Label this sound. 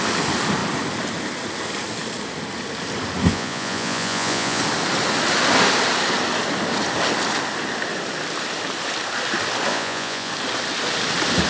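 ocean waves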